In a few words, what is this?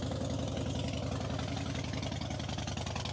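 motorcycle engine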